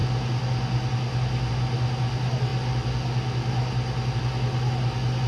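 Steady low mechanical hum, as of an engine or fan running without change, with a short click at the very start.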